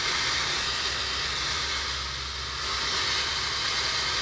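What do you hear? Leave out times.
Steady drone of a light aircraft's engine and propeller with rushing air noise, heard from inside the cockpit in flight.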